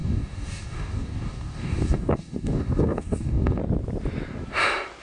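Wind buffeting a small camcorder's microphone on an open mountain summit: an uneven low rumble, with a short breath of hiss a little after four seconds in.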